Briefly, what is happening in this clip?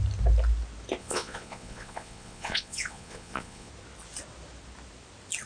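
Close-miked chewing of a mouthful of bread with the mouth closed: scattered moist clicks and smacks.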